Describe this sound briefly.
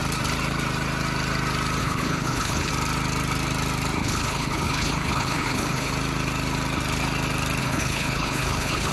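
Petrol walk-behind rotary tiller running steadily under load, its tines churning through greenhouse soil.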